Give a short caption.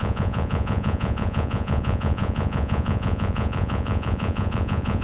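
Narrowboat's inboard diesel engine running steadily while cruising, with an even, rapid pulse.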